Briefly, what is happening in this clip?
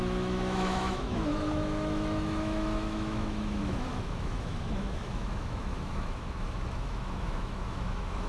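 Nissan 350Z's V6 engine accelerating, heard from inside the cabin.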